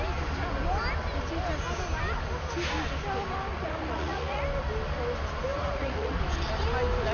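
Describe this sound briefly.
Crowd of spectators chattering while a Canadian Pacific Holiday Train diesel locomotive pulls in.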